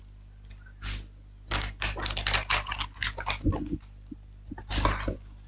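A small plastic bag of bolts and screws crinkling and rustling as it is handled, in a quick run of short crackles with a last burst near the end.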